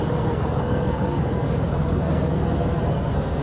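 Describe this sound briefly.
Heavy truck diesel engine running steadily.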